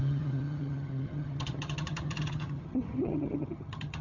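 Rapid light plastic clicking from a small candy bottle as its red cap is worked by hand, in two runs of about a second each. There is a brief low vocal sound between them.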